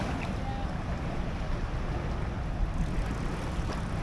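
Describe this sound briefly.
Steady outdoor noise of wind and water.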